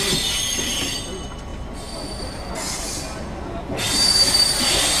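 Passenger train squealing, steel on steel, as it slows into a station. The high-pitched squeal is strong at first, fades for a couple of seconds, and comes back strongly about four seconds in.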